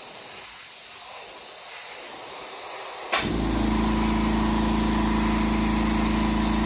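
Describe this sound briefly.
Airbrush hissing as thinned acrylic paint is sprayed.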